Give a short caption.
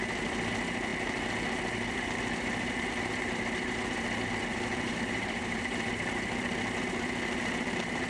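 Small vintage tractor's diesel engine running at a steady speed as the tractor drives along, towing a loader wagon.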